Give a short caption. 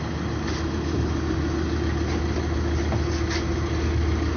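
Jet-wash pressure pump running with a steady hum while water sprays from the lance onto the van's panels.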